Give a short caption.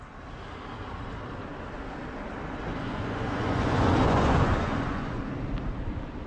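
A car passing by on the asphalt road.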